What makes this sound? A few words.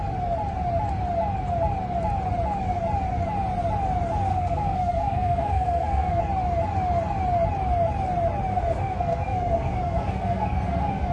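siren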